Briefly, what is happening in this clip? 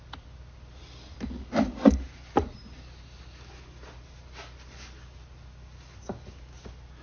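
Hands sliding, rubbing and setting down pieces of EVA foam on a workbench.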